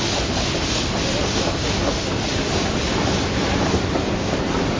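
A geared steam locomotive working up grade ahead of an open-sided passenger car. Its exhaust comes as an even beat of hissy chuffs, about three a second, over the steady rumble of the car's wheels on the rails.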